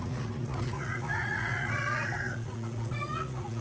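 A rooster crows once, starting about half a second in and lasting about a second and a half, followed by a few short chicken clucks near the end. A steady low hum runs underneath.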